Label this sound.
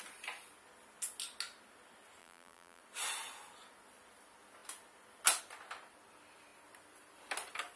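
plastic housing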